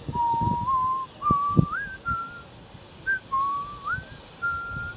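A person whistling a slow tune: held notes that step up in pitch with a few quick upward slides. Low buffeting on the microphone comes and goes underneath.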